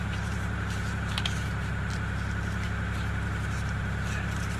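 Steady low background hum, with a few faint light clicks and rustles as the starter cord is wound by hand onto the recoil pulley of a chainsaw starter cover.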